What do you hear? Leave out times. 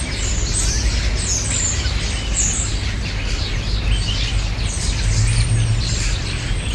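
Many birds chirping throughout in quick, mostly downward-sweeping calls, over the steady low rush of a waterfall.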